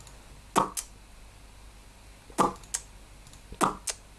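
Finger snapping: three sharp snaps about a second and a half to two seconds apart, each followed by a fainter click.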